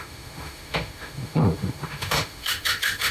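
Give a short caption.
Puppies play-fighting: short, scattered dog sounds.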